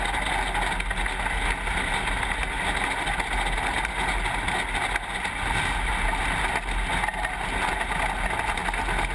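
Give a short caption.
Dirt late model race car's V8 engine heard from inside the cockpit, over heavy wind and chassis noise.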